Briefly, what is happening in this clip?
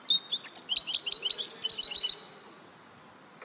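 Female European goldfinch calling: three bursts of rapid, high twittering chirps, the first and last each ending in a quick falling note.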